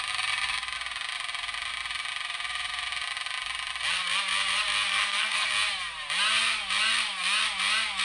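Gasoline chainsaw running loud at a steady high speed, then from about four seconds in its pitch repeatedly dips and recovers, roughly twice a second, as the chain is pressed into the log and eased off; it stops at the end.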